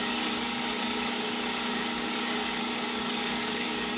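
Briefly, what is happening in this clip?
3 HP rotary screw air compressor running steadily under load, pumping against a partly closed ball valve, driven by its electric motor through a larger pulley. A steady machine hum with several steady whining tones above it.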